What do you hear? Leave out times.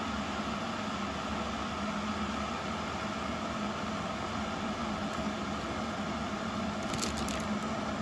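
Midea MK-12S03E stainless-steel electric kettle heating a small amount of water.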